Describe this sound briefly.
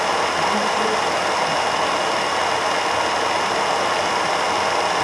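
Film projector running: a steady mechanical whir with a thin high whine over it.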